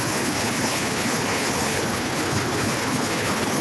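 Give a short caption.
Small waterfall: shallow stream water pouring over a rock ledge in a steady, unbroken rush.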